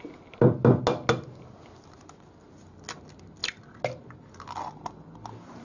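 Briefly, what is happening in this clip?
Eggs being cracked into a small glass bowl: a few clusters of sharp shell taps and crunches, with light clinks of the glass.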